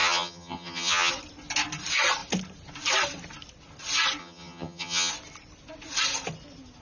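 Streams of milk squirting into a steel pail as a cow is milked by hand, in short spurts about once a second that stop near the end.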